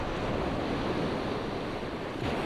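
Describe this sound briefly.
Sea waves breaking on the beach.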